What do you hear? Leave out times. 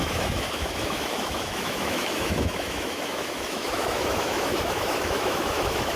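Shallow river rushing steadily over rocks and small rapids, with a low, irregular rumble underneath.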